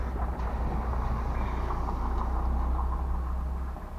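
A motor vehicle's engine rumbling low and steady, growing louder through the middle and easing off near the end.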